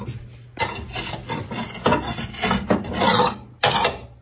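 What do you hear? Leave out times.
Scraping and rubbing in a Harman pellet stove's sheet-metal ash compartment as ash and soot are cleared out.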